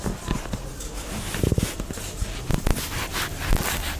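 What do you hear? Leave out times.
Irregular sharp knocks and clicks, about seven in all.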